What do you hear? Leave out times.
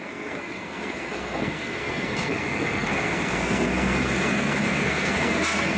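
EN57 electric multiple unit pulling away and accelerating.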